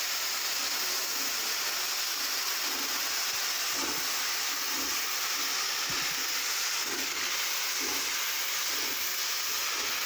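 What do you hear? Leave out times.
Hv3 steam locomotive blowing off a steady hiss of steam.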